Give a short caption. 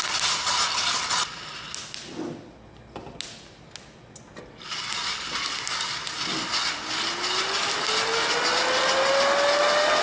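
Hand-cranked drum coffee roaster turning over its burner, the beans rattling with many sharp clicks. After a short near-quiet pause with a few light knocks, the electric fan of a KAKA-F001 coffee bean cooler starts, its whine rising steadily in pitch and loudness as it spins up.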